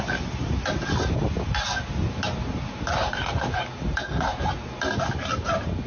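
Metal wok spatula scraping and clinking against an aluminium wok while stir-frying pieces of textured soy protein, in a dozen or so irregular strokes.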